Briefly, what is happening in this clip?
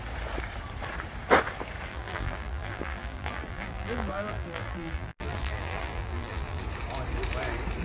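Footsteps and wheels crunching on a compacted crusher-dust gravel path over a steady low rumble, with faint voices.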